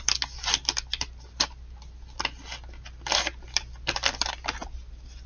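Irregular light clicks and brief scratchy rubs from painting supplies being handled close by, a quick uneven run that stops about four and a half seconds in.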